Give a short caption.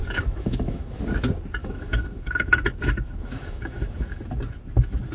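Plastic wiring-harness connectors and cables being handled and plugged in behind a car's rear-view mirror: scattered clicks, taps and rubbing.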